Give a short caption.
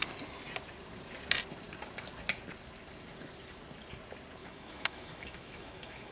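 Cats eating dry kibble off a concrete step: a few sharp, scattered crunches and clicks.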